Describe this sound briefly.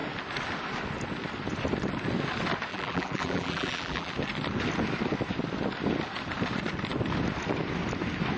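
Dog sled gliding over packed snow: the runners hiss and scrape steadily on the trail, mixed with wind rumbling on the microphone.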